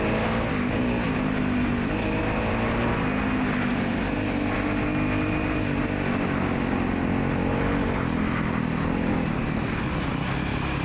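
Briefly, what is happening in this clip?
Honda CRF250R dirt bike's single-cylinder four-stroke engine under way, revving up and falling back again and again as the rider works the throttle.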